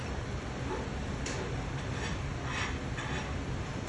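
A few faint, light taps and clicks as a small plastic glue bottle, its cap and a brush are handled on a stone-topped workbench, over a steady background hum.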